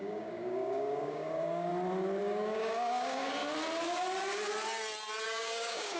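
Honda CBR sportbike's inline-four engine revving hard under acceleration, its pitch climbing steadily for about five seconds. The pitch drops suddenly near the end as it shifts up, then holds.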